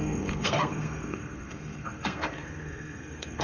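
A motor vehicle running, its steady low hum slowly fading, with several sharp clicks and knocks over it.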